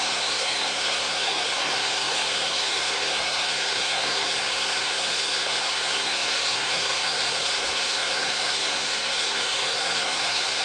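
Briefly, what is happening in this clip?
Steady, unchanging hiss with a few faint steady hum tones under it.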